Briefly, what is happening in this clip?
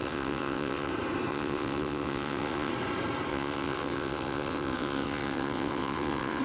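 Propane torch burning with a steady roar, held into the wood of a fire pit to light it.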